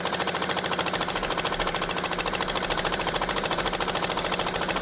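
Small fishing boat's single-cylinder diesel engine running steadily under way, a rapid, even chugging beat.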